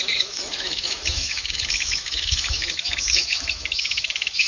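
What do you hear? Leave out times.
Birds chirping and calling continuously, mixed with fast high insect trilling.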